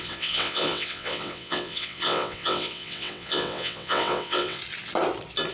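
Metal spatula scraping and knocking against a stainless steel kadai, about twice a second, as sliced ivy gourd is stirred, over a low sizzle of frying. Some strokes ring briefly off the steel pan.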